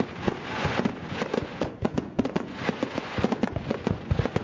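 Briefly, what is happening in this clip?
Aerial fireworks.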